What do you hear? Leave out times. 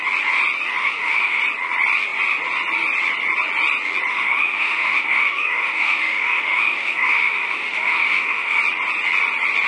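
A steady chorus of calling animals: a dense, even trilling that keeps on without a break.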